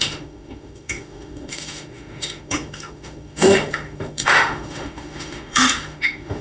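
Crab-leg and lobster shells and utensils cracking and clicking against plates during a seafood meal: about five scattered sharp clicks and cracks, the loudest near the middle.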